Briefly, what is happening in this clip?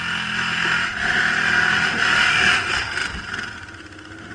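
ATV (quad bike) engine revving under load as it climbs a slope toward the microphone.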